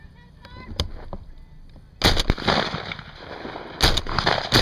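Shotgun shots at passing doves. Two come in quick succession a little after two seconds in, and two more come between four and five seconds, each followed by a rolling echo.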